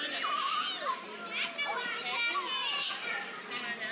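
Young children chattering over one another, many high-pitched voices overlapping.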